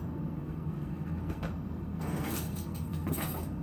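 Handbags being picked up and moved: two short bouts of handling noise, about two and three seconds in, over a low steady hum.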